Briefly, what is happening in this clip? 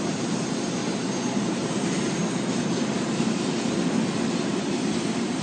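Canadian Pacific freight train rolling past on a curve.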